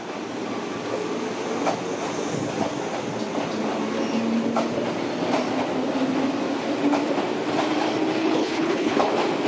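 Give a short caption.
JR 185 series electric multiple unit pulling away and passing close by. Its traction motors whine upward in pitch as it gathers speed, and its wheels clack over rail joints.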